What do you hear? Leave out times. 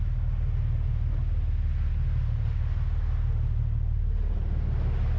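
Strong wind buffeting the microphone over waves washing and splashing against a small fishing boat's hull, under a steady low rumble.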